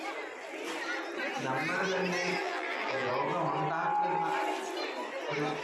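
A man speaking into a microphone over a public-address loudspeaker, in phrases, with crowd chatter behind.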